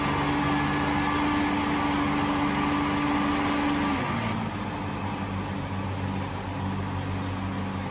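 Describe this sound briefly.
Asphalt paver's engine running steadily under work.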